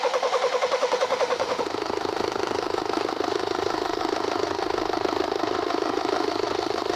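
BMW 520d four-cylinder diesel cranking over with an even, fast pulsing, then catching about one and a half seconds in and running steadily at idle. This is its first start after being flooded, once the water has been drained from the cylinders. The mechanic judges the engine sound to be fine.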